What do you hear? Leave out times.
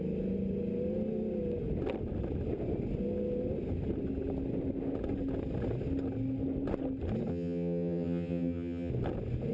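Ford Ranger race truck's engine revving hard and easing off over and over, its pitch rising and falling as it is driven around a dirt course with jumps. Occasional knocks and clatter come from the truck over the bumps.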